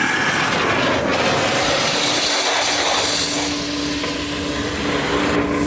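Sandblasting: a steady hiss of compressed air and abrasive grit blasting from the nozzle onto the sailboat's sheet-iron hull.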